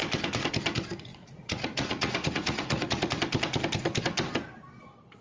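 Knife rapidly chopping fresh mint, about ten quick strokes a second, in two runs with a brief pause between them, stopping shortly before the end.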